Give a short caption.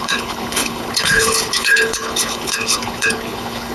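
Irregular light metallic clinks and knocks, a dozen or so, several ringing briefly, over a faint steady hum.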